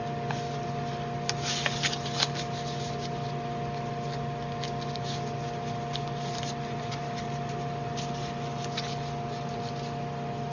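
A sheet of paper being folded and creased by hand on a tabletop: short crinkles and rustles come in clusters as each fold is pressed down, over a steady background hum.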